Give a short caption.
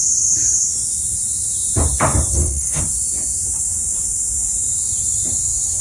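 Steady high-pitched hiss.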